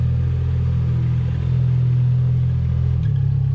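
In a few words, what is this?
loader engine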